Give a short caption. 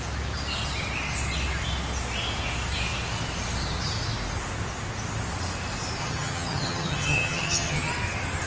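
Several birds chirping in short, scattered calls over a steady low rumble.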